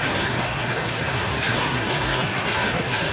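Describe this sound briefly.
A freight train of railway tank cars rolling past close by: a steady rolling noise from the wheels, with their clacking over the rail joints running through it.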